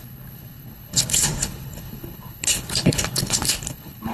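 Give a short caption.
Plastic candy packaging handled by hands.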